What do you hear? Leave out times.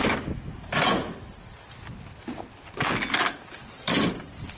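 Metal bar latch and door of an enclosed cargo trailer's side door being worked by hand: a series of sharp metallic clanks and clunks.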